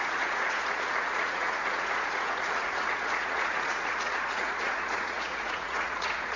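Audience applauding: a dense, steady wash of hand claps that eases slightly near the end.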